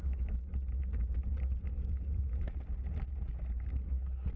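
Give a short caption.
Wind buffeting a GoPro's microphone over a mountain bike ride on a dirt trail, with tyre noise and frequent rattles and knocks from the bike over bumps.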